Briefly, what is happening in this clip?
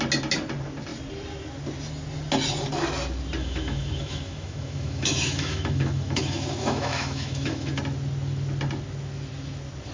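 Water poured into hot fried masala in a steel kadai hisses and sizzles briefly.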